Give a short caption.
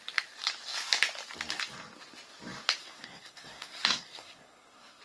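Plastic food packaging being crinkled, crackled and pulled at by hand as someone struggles to open it, with scattered light knocks on the table.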